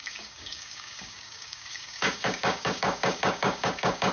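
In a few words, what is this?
knife chopping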